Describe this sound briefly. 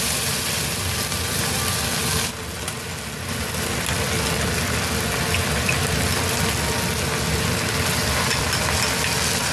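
Water spinach stir-frying in a hot pan: steady sizzling with the rustle and scrape of a wooden spatula tossing the greens.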